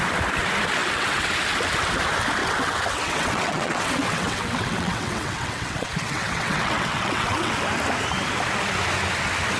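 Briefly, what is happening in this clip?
Small waves washing on a beach, with wind.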